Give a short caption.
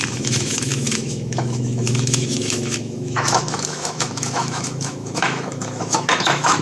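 Thin clear plastic bag crinkling and rustling as a wristwatch is handled and unwrapped.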